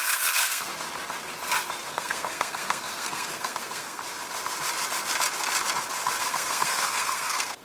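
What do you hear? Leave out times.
Dry celery seeds and chaff rustling as they are rubbed and sifted through a plastic sieve.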